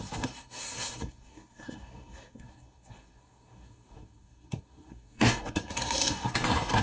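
Scissors cutting the packing tape along a cardboard box's seam, the blade scraping and slitting through tape and cardboard. There are a few soft strokes at first, then a sudden, loud, continuous scraping from about five seconds in.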